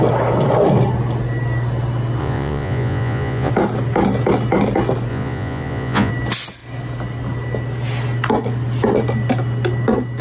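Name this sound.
steam wand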